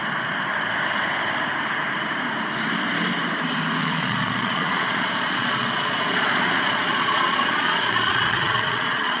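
City transit bus running past on a street: steady engine and tyre noise that builds over several seconds and falls away sharply near the end.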